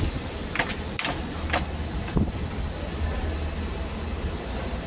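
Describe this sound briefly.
Steady low machinery hum with scattered clicks and knocks of hand work on a metal machine, and a voice now and then.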